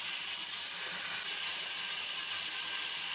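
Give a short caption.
Bandsaw running steadily while its blade cuts into a thick wooden block.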